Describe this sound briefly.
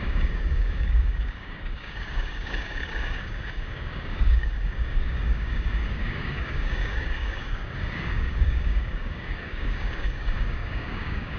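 Wind buffeting a head-mounted action camera's microphone while skiing downhill, over a steady hiss of skis sliding on packed snow.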